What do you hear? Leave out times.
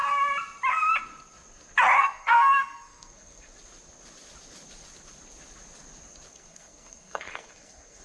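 A beagle baying on a fresh deer track.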